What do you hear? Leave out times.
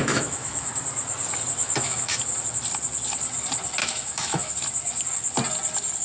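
A metal utensil knocks and scrapes against a small metal pot while water spinach is pushed down into boiling water to blanch.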